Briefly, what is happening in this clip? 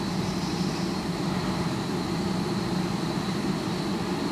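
Steady city traffic rumble, picked up through the twin acoustic horns of a sound-mirror listening device.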